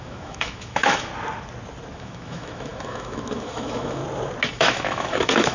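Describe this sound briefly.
Skateboard wheels rolling on pavement, with several sharp clacks of the board.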